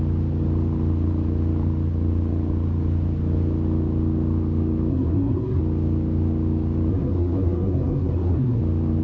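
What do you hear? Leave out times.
Tour boat's engine running steadily at a constant pitch, a loud even drone heard on board, with a wash of water noise.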